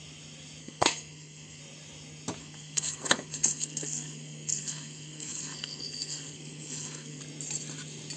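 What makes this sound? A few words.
kitchen utensils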